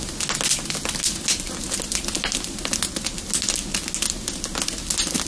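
Fire crackling: irregular sharp pops and snaps over a faint low hiss.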